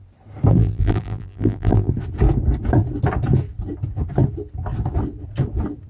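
Irregular light clicks, scrapes and knocks of hand work on the underside of a kitchen mixer tap as its fixing nut is tightened by hand.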